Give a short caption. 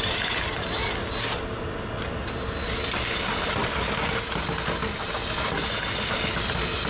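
Cordless drill spinning a homemade tulip-auger mortar mixer inside an empty plastic bucket.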